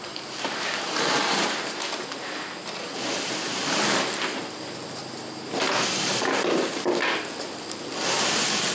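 Plastic wrap and cardboard rustling and crackling in several separate swells as a wrapped engine is hoisted up out of its shipping box, with a few sharp knocks about six to seven seconds in.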